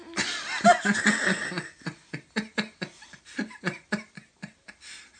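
A person laughing heartily: a string of short "ha" bursts, about three to four a second, dying away near the end.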